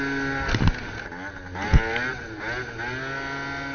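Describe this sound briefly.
Two-stroke 50cc engine of a Genuine Roughhouse R50 scooter revving up and falling back over and over as the rider blips the throttle for wheelies, with a few sharp knocks along the way.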